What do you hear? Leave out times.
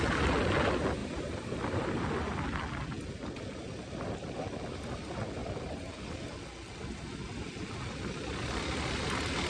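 Motorcycle underway on the road: engine running with the rush of wind over the bike.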